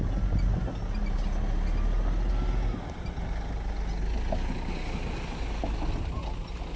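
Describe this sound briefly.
Bulldozer's diesel engine running steadily.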